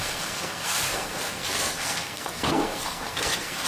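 Crunching and chewing of crisp oven-baked potato chips, with one sharper, louder crunch a little under three seconds in.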